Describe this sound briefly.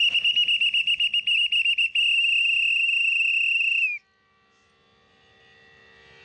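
Railway guard's pea whistle blown in one long, loud, high blast.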